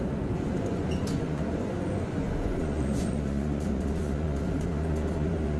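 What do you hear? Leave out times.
LiAZ-5292.65 city bus heard from inside: engine and drivetrain running, with scattered rattles.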